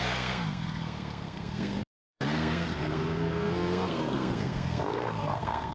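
Dirt bike engines revving on a motocross track as two or more bikes ride through, the pitch climbing and falling with the throttle. The sound drops out for a moment about one and a half seconds in and again at the end.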